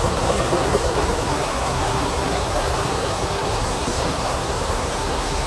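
Sanu, the taut-string hummer on a kite, giving a faint wavering drone in the wind, with low wind rumble underneath.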